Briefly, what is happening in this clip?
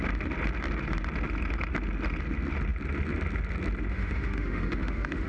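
Snowmobile engine running steadily at speed, with wind buffeting the microphone.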